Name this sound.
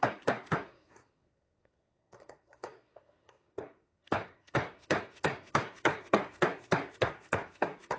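mallet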